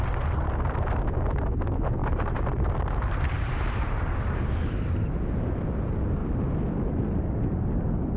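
Wind noise from airflow hitting the microphone in paragliding flight: a loud, steady rumble, with fast rattling gusts for a few seconds near the start.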